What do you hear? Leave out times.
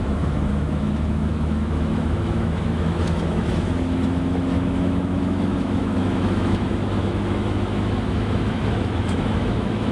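BMW 118d's four-cylinder turbodiesel engine heard from inside the cabin while the car is driven at pace, over steady road and tyre noise. Its note climbs and falls back several times as it pulls through the revs.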